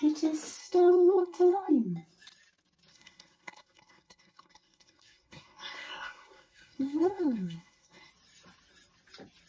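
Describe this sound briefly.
A pet cat meowing to be fed ahead of mealtime: several rising-and-falling meows in three bouts.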